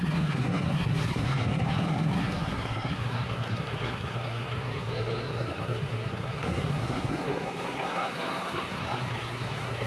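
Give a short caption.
A police jeep's engine running steadily close by, with people's voices over it; the sound changes abruptly a few times where the footage is cut.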